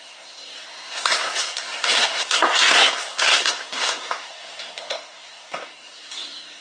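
Plastic snack packets crinkling and rustling as they are pushed into a bread box, then a few light clicks as its slatted door is slid shut.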